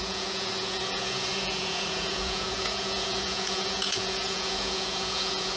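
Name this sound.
electrical hum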